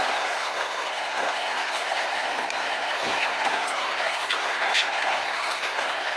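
Steady rain falling on the sheet-metal roof and body of a 2017 Ram ProMaster high-top van, heard from inside, with a few sharper ticks of single drops now and then.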